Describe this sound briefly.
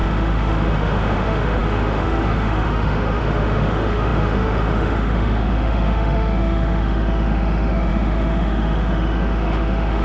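Compact tractor's engine running steadily while the tractor plows snow with its front blade.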